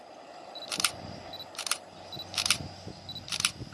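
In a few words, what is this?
clicks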